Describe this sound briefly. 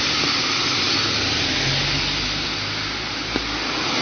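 Cars passing one after another on a rain-soaked road, their tyres hissing through the water.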